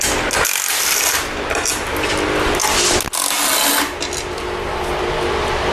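Metal clinking and clatter of a hand wrench and loose 10 mm bolts as the bolts holding the engine's timing cover are taken out, in a couple of short clusters, about half a second in and again around two and a half to three and a half seconds in.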